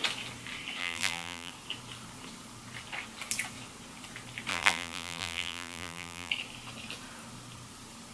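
Close-up eating sounds: chewing and mouth smacks on fried chicken tender and mashed potatoes, with scattered sharp clicks and taps from a plastic fork working in a cardboard food box.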